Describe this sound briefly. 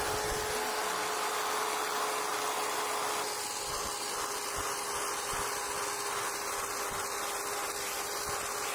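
Electric drill spinning a wire cup brush against the rusty steel blade of an old crosscut saw, stripping the rust: a steady motor whine over the scratchy hiss of the wire bristles on the metal.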